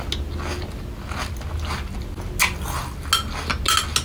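Close-up chewing of a mouthful of sugary cereal in milk, with a few sharp clicks in the last second and a half.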